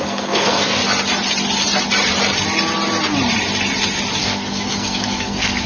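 Water from a hose spraying and splashing onto a parked motorcycle, with a steady low hum underneath.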